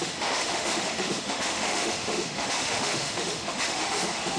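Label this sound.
freight train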